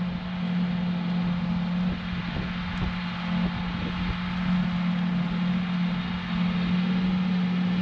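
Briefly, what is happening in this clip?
John Deere 8245R tractor's six-cylinder diesel engine running steadily under load while pulling a Case IH chisel plow.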